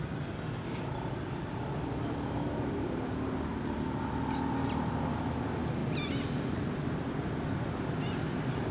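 Steady low background rumble, with a few faint high chirps about four to six seconds in and again near the end.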